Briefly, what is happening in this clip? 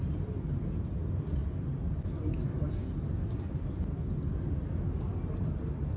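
Airport terminal background: a steady low rumble with faint, indistinct voices.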